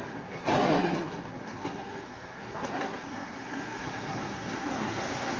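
JR Kyushu 787 series electric train's last car rolling across a steel girder bridge, with one loud wheel clack about a second in; the rumble then fades as the train moves away.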